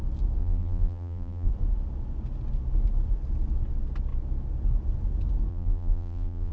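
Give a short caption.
Steady low rumble inside the cabin of a 2005 BMW 730d saloon on the move: road and tyre noise with its three-litre straight-six turbo-diesel running underneath.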